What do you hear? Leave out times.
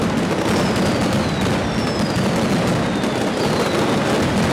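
Mascletà: an unbroken, dense barrage of firecracker and masclet (salute) explosions. Short falling whistles from whistling fireworks cut through it again and again.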